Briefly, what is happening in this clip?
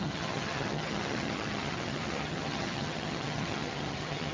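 Cyclone-force wind rushing through palms and trees as a loud, unbroken noise, with gusts buffeting the microphone in irregular low rumbles.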